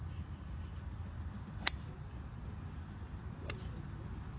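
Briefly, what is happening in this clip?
Golf club striking the ball off a grass tee.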